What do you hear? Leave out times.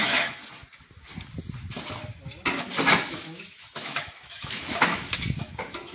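Steel shovels and hand tools scraping and clattering on concrete and on the steel mould of a cinder block machine as gritty concrete mix is shovelled in, a busy run of irregular scrapes and knocks.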